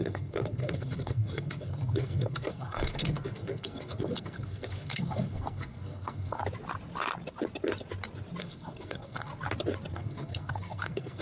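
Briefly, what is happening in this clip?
Close-up crunching and chewing of brittle white chalk-like pieces: a continuous run of irregular sharp crunches and clicks as the pieces are bitten and broken in the mouth.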